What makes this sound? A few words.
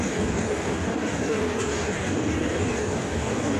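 freight train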